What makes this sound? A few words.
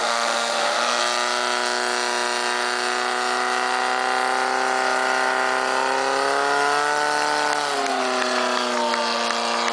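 fire pump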